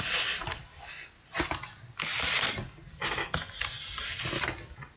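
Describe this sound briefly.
Irregular rustling and scraping handling noise close to the microphone.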